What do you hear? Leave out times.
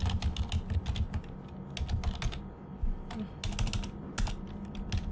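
Computer keyboard typing.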